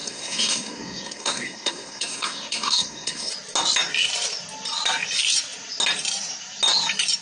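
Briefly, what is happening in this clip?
A spoon knocking and scraping against a bowl as rice is scraped out of it into a pot of milk: a string of irregular sharp clinks with short scraping sounds between them.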